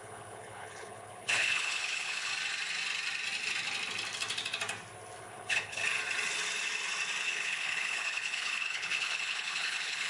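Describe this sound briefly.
Turning tool cutting into a spinning ash bowl blank on a wood lathe, roughing it round: long stretches of steady scraping cut broken by several short pauses.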